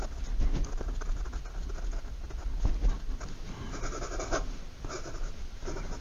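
Fountain pen with a broad JoWo nib writing cursive on lined notebook paper: faint, irregular sounds of the nib moving across the paper stroke by stroke.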